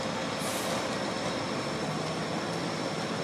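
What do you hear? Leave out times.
Fire engine's diesel engine running as the truck pulls out of the station bay.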